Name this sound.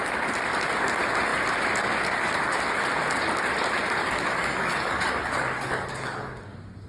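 applause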